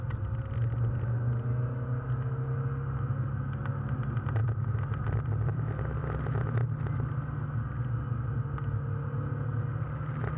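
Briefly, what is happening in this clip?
Car engine and tyre noise heard from inside the cabin while driving, a steady low drone whose engine note drops and rises again a few times as the throttle or gear changes.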